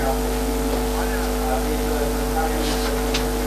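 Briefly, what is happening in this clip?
Steady electrical mains hum, with a faint voice talking off-microphone.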